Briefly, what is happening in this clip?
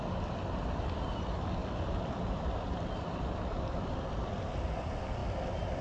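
Wind buffeting the microphone: a steady, fluctuating low rumble with an even hiss over it.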